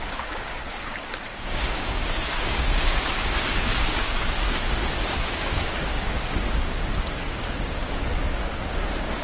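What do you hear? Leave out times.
Sea waves washing and breaking over rocks on a rocky shore.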